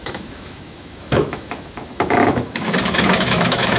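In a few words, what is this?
sewing machine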